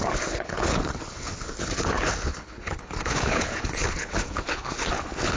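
Paper and a clear plastic storage container being handled: irregular rustling and crinkling with scattered small clicks and knocks.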